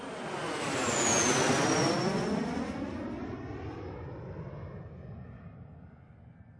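Airplane flying past: the sound swells to a peak about one and a half seconds in, a high whine drops in pitch as it goes by, then it fades away.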